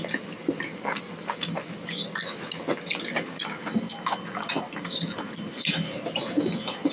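Close-miked eating sounds: wet chewing and mouth clicks, with soft squelches and clicks of fingers mixing rice and fish curry on a metal plate. The loudest click comes about five and a half seconds in as a mouthful goes in.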